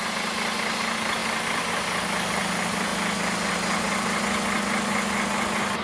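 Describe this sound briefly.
Mercedes-Benz Axor 3340 tipper's straight-six diesel engine idling steadily.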